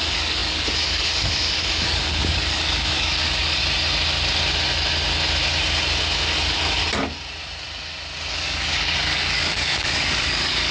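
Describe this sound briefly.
Kia Bongo III light truck's diesel engine idling with a steady, evenly pulsing low rumble. A few short knocks are scattered through it.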